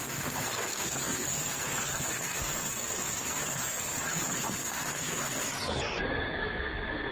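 Steady outdoor background hiss with a thin, steady high-pitched whine and a few faint ticks.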